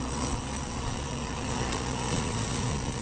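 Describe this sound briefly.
Alsthom AD24C diesel-electric locomotive running past slowly, its diesel engine a loud low steady drone.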